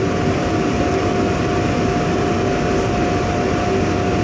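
Koleje Śląskie Elf electric multiple unit standing at the platform, its ventilation and onboard equipment giving a steady hum with a faint constant whine.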